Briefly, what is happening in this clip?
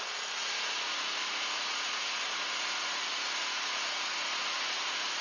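Pressure-washer-fed 24-inch stainless steel surface cleaner running on concrete: a loud, steady hiss of high-pressure water jets from its spinning arm spraying the floor.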